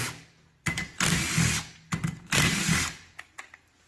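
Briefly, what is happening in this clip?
Cordless drill with a 10 mm socket spinning out the cam cap bolts on a Subaru EJ25 cylinder head, in four short bursts.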